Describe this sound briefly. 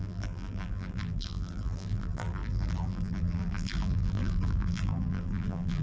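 Close-miked eating by hand: chewing with wet mouth clicks and smacks, and fingers squishing rice and curry as they gather a handful.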